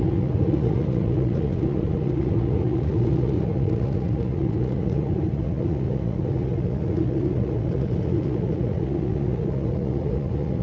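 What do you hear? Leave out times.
Boeing 777's turbofan engines during the climb after takeoff, heard inside the passenger cabin as a steady rumble with a held hum over it.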